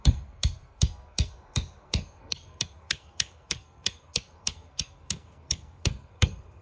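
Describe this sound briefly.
Claw hammer striking a metal tent stake into gravelly ground.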